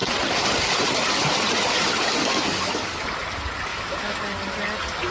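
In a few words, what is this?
water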